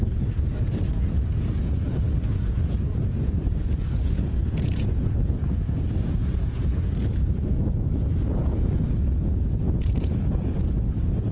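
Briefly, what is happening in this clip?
Wind buffeting an outdoor microphone: a steady, low rumble throughout, with faint voices under it.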